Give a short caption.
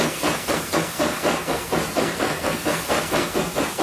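Narrow-gauge ÖBB class 298 steam locomotive working hard, its exhaust chuffing in an even rhythm that quickens.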